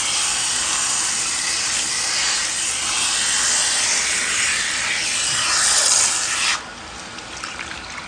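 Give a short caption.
Water from a salon shampoo bowl's handheld sprayer spraying onto hair and splashing into the basin.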